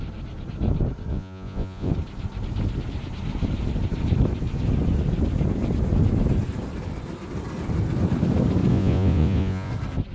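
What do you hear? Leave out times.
Wind buffeting the microphone in uneven gusts, with people's voices at times in the background.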